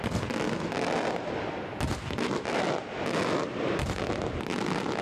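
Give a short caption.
Aerial fireworks going off in rapid succession: many sharp bangs over a continuous crackle.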